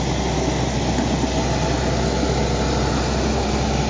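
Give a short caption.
Hitachi Zaxis crawler excavator's diesel engine running steadily as the machine travels on its steel tracks.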